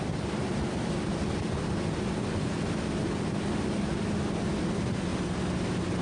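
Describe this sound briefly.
Steady rush of wind on the microphone and water hissing past a motorboat under way.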